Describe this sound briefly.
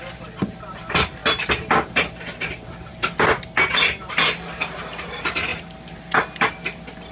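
Kitten eating wet cat food from a ceramic dish, the dish clinking and knocking against a tray in irregular clusters of sharp taps.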